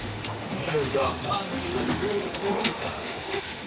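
Indistinct voices of people working on a boat deck, with sharp clicks and knocks of gear being handled and a low steady hum that fades in the first half.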